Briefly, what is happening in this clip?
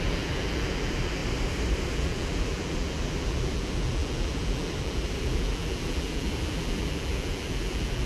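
A waterfall's water rushing in a steady, unbroken roar.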